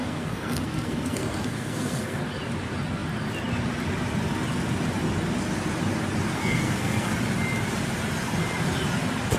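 Steady low rumble of road traffic, with a single sharp click near the end.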